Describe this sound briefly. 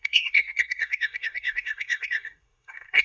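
Male cockatiel singing: short chirps and long warbling phrases with a fast trill, separated by brief pauses.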